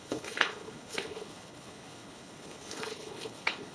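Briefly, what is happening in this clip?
A sheet of origami paper being folded in half and creased by hand.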